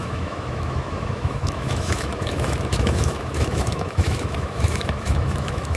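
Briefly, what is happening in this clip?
Lumps of half-roasted clay clicking and scraping against each other as a hand stirs through them in a sack.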